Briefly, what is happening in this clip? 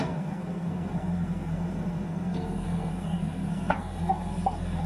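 Kaiser S2-4 walking excavator's diesel engine running steadily while the machine lifts its legs and moves off on its wheels.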